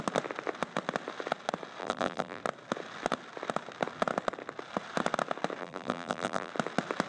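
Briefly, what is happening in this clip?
Fireworks display.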